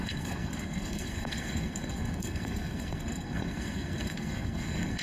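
Steady low rumble of wind on the microphone, with scattered sharp clicks and taps and a quick run of louder clicks near the end.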